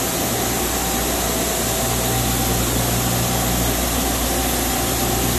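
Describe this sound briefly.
Steady hum and hiss of a powered-up Nakamura-Tome WT-300 CNC turning/milling center standing idle.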